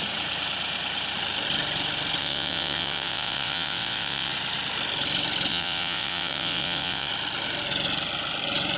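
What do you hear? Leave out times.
John Deere 5105 tractor's three-cylinder diesel engine running while pulling a sand-laden trailer with its rear wheels dug into sand.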